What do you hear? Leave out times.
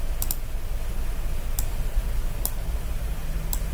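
Computer mouse clicking.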